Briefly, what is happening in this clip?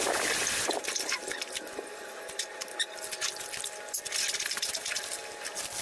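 Hand-rinsing a dyed cotton T-shirt in a plastic basin of soapy water to wash out excess dye.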